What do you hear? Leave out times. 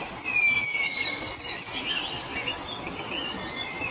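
A chorus of several songbirds singing and chirping, with many quick, high, overlapping notes, over a steady background hiss.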